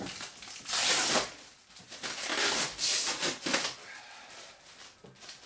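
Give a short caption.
Clear plastic wrapping being pulled and peeled off a resin 3D printer's orange acrylic lid, crinkling and crackling in quick irregular snaps.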